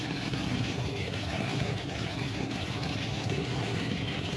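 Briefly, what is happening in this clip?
Hot rod engine idling steadily as the car is driven slowly across the show floor.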